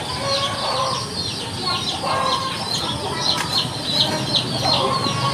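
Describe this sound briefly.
Chickens clucking, over a continuous stream of fast, high peeping calls.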